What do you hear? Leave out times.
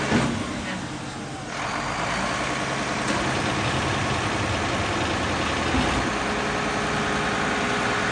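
McNeilus MSL side-loading garbage truck running with its engine held at raised speed to drive the hydraulic packer while it compacts a load, a steady drone of engine and hydraulics.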